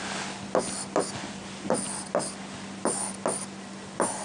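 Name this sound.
pen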